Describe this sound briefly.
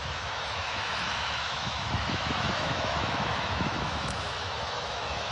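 Jet airliner's engines running steadily as it moves slowly along the ground.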